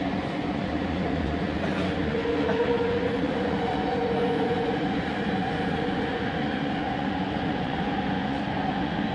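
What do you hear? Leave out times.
Inside a Bombardier Innovia ART 200 linear-motor metro car running through a tunnel: steady rumble and rolling noise, with a whine that slowly slides up and down in pitch as the train changes speed.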